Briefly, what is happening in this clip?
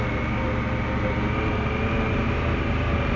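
Honda Pioneer side-by-side's engine running steadily as the machine drives along a dirt trail, heard from inside the cab.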